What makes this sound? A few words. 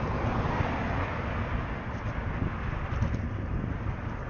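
wind noise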